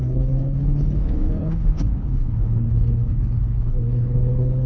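Toyota MR2 AW11's 4A-GE four-cylinder engine heard from inside the cabin, pulling under acceleration with its pitch climbing. Just before two seconds in the pitch drops suddenly with one sharp click, then climbs again.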